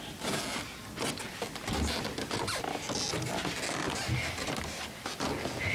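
Footsteps on stairs: irregular thumps and knocks with rustling, and a faint high steady tone near the end.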